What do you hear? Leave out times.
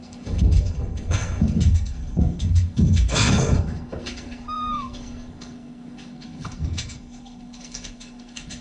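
Siberian husky puppy moving about in a wire crate.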